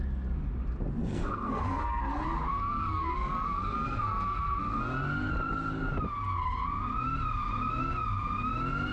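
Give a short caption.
Car drifting: the tyres squeal almost without a break in a high, wavering screech, over the engine revving up and down, heard from inside the cabin.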